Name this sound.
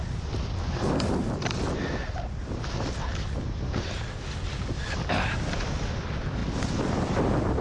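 skiing wind noise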